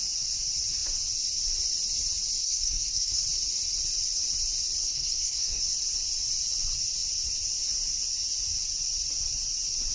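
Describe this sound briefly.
A steady, high-pitched chorus of insects that keeps on without a break. A soft low rumble of walking and handling lies underneath.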